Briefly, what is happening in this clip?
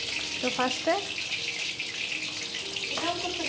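A steady high hiss, with faint voices in the background.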